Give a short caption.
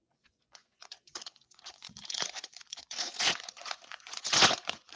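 Shiny foil wrapper of a trading-card pack being torn open and crinkled by hand.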